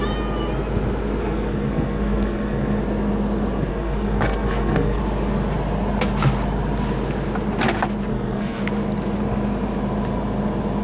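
Steady low hum of a car driving slowly, engine and road noise heard from inside the cabin, with a few short clicks and knocks about halfway through.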